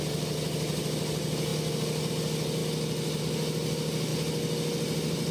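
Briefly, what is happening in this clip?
Mercedes OM447h diesel engine and ZF 5HP-500 automatic gearbox of a 1994 Mercedes O405N bus running under way, heard from inside the passenger cabin.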